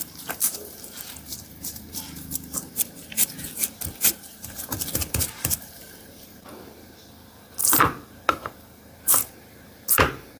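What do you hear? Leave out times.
Gloved hands squishing and patting raw ground beef down into a burger press, with soft crackling and clicking from the gloves on the meat over a low steady hum.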